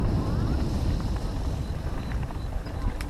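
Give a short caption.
Riding noise from a mountain bike on a dirt trail: a steady low rumble of wind on the camera microphone and tyres rolling over dirt, with a few light clicks and rattles.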